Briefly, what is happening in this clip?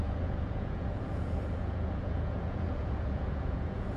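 Low, steady rumble of the cruise ship Norwegian Dawn's machinery, with a faint hum over it, swelling and easing slightly as the ship moves slowly in to dock.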